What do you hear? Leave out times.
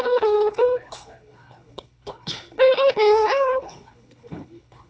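A high voice humming a wordless tune in several phrases of held, sliding notes with short pauses between them, with scattered light clicks and taps.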